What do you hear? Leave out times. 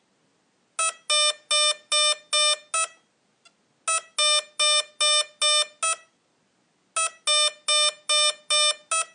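Hitec Energy Sport brushless ESC sounding its programming tones.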